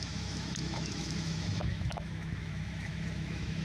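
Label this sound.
engine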